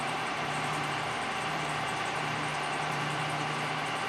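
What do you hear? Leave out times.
Kearney & Trecker horizontal milling machine running steadily.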